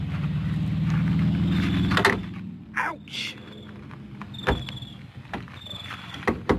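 A car engine running steadily at a low pitch, cutting off suddenly a little over two seconds in. Afterwards a few light, sharp taps and clicks, as of a hand on plastic bumper trim.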